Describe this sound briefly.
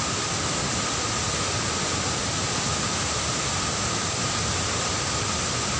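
Steady rush of water from a tall waterfall falling into its plunge pool.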